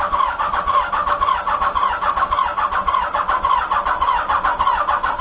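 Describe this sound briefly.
Electric starter cranking the 1988 Kawasaki ZX-10's inline-four engine at length with a fast, even chugging, never catching: the fuel tap is turned off, so the carburettors get no fuel.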